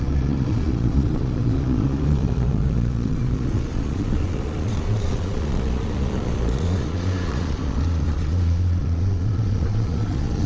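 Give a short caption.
Go-kart engines running hard at race speed, the onboard kart's engine note rising and falling as it accelerates and lifts off, over a steady hiss of wind and spray from the wet track.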